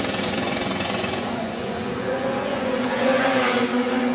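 Go-kart engine running as the kart drives off down the straight, its pitch rising a little about two seconds in, then holding steady.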